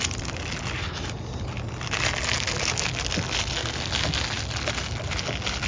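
Plastic packaging crinkling and rustling as it is handled, with fine crackly ticks throughout.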